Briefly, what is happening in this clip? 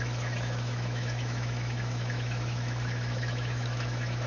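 Steady trickling and pouring of water in a saltwater aquarium's sump and refugium, over a constant low hum.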